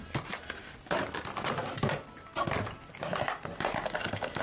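Paper and cardboard packaging rustling and crinkling in irregular bursts as a box is unpacked by hand.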